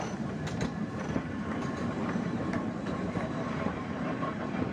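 Manx Electric Railway open crossbench tram car No. 32 passing close by on the track: a steady running noise of wheels on rail, with scattered clicks.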